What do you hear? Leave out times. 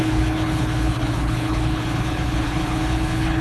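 Branson 5025C compact tractor's diesel engine running at a steady speed while driving, heard from the driver's seat.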